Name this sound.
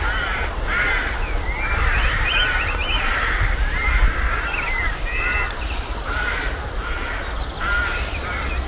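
bird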